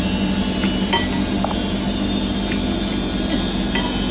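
Steady low electrical hum, with a few faint light taps of a plastic rice paddle against a dish of rice.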